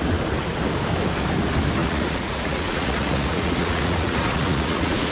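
Water rushing and splashing off a sailboat's bow as it cuts through the sea, with wind buffeting the microphone; a steady rush throughout.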